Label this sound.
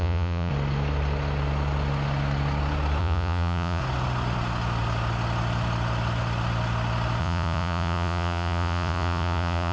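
excavator engine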